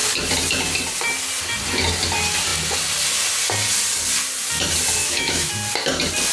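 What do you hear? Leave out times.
Minced beef, garlic, chilli and snake beans sizzling hard in a wok over a gas flame on maximum heat, with a metal ladle scraping and clacking against the wok as it is stir-fried.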